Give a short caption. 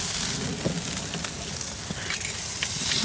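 Steaks sizzling on a hot grill grate over burning spruce branches: a steady soft hiss with scattered small crackles.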